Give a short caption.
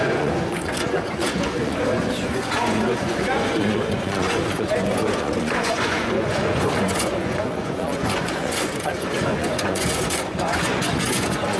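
Foosball table in play: the ball and rods give sharp clicks and knocks in quick irregular runs as the ball is struck by the player figures and hits the table walls.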